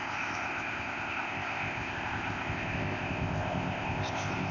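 Jet airliner engine noise at the airport, a steady rushing rumble that grows slightly louder toward the end.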